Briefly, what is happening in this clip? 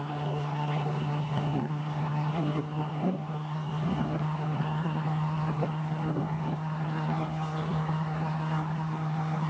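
Vehicles running at highway speed, picked up from a moving car: a steady low engine drone over constant road and wind noise.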